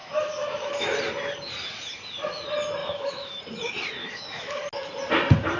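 Birds chirping, with many short high calls, and drawn-out lower calls from fowl. A single low thump comes near the end.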